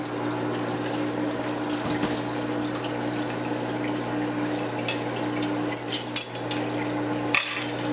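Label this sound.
hose water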